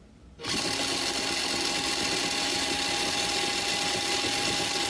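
RC4WD FF-030 micro electric motor with a 10-tooth pinion in a mini RGT Adventurer crawler, switched on under throttle for an RPM check: it starts suddenly about a second in and runs at a steady high whine of motor and gears.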